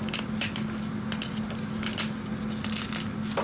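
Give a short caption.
Blocks of fresh gym chalk crushed in the hands, with a steady run of crunching, cracking and crumbling as chunks break apart. The chalk is very hard. A steady low hum runs underneath.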